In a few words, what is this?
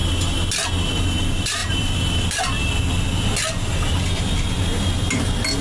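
sizzling oil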